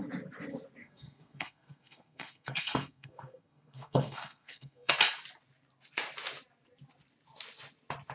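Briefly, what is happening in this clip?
Foil wrappers of Upper Deck Series 1 hockey card packs crinkling and tearing as the packs are handled and opened, in irregular short bursts of rustling.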